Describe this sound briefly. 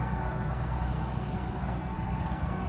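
Kubota tractor's diesel engine running steadily under load as it pulls a mounted plough through hard ground left unworked for twenty years, with a steady whine over the engine note.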